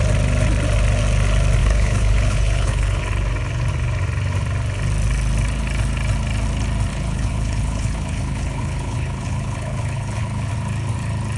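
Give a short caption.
Excalibur light-sport aircraft's engine and pusher propeller running at low taxi power as the plane rolls past.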